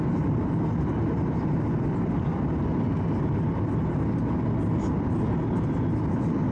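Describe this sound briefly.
Steady cabin noise inside a Boeing 737-800 on approach: a low rumble from its CFM56 engines and the air rushing past the fuselage and extended flaps, even in level throughout.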